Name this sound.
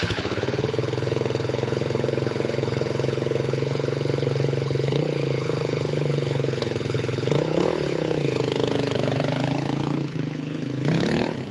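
dirt bike engine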